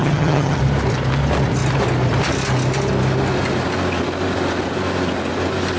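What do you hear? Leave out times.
Motorcycle engine of a tutu, a motorcycle pulling a passenger trailer, running steadily on the move with road noise, heard from among the passengers in the trailer.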